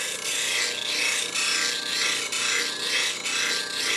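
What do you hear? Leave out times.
Bench grinder running with a steady motor hum.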